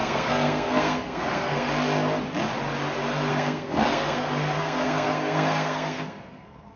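Monster truck engine revving hard as the truck drives and turns through arena dirt. The sound dips briefly three times, then cuts off near the end.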